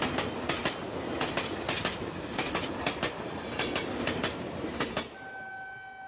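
Passenger train's wheels clicking over rail joints at speed: a rhythmic clickety-clack of quick double clicks about every half-second. About five seconds in the clicking stops and a single steady horn note sounds for about a second as the train noise fades away.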